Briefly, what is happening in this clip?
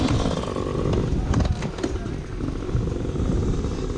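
Enduro dirt bike engine running on a trail, revving up and easing off.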